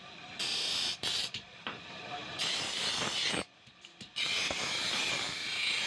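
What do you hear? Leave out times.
Steel knife blank, cut from an old band saw blade, ground against a belt-driven grinding wheel: a harsh, high grinding hiss. It breaks off sharply and resumes several times.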